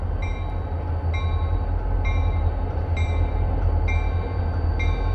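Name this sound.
locomotive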